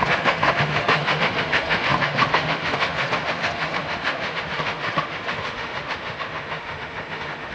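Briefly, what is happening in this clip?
Steam locomotive hauling a passenger train away at speed: a quick, even chuffing of exhaust beats together with wheel noise, fading steadily as the train recedes.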